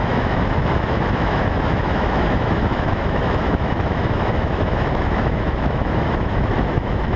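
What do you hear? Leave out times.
Steady wind rush over a roof-mounted camera on a car lapping a racetrack, with the car's engine and road noise blended underneath.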